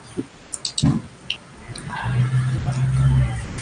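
A few faint small clicks and a soft knock, then a low steady hum lasting about a second and a half, heard over a video-call connection.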